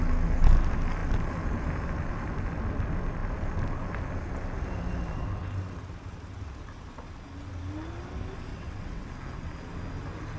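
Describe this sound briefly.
City street traffic heard from a moving bicycle.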